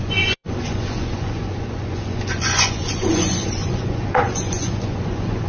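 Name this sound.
mixing bowl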